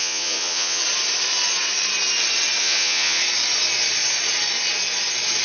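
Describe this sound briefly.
Portable table saw starting up and running loud and steady.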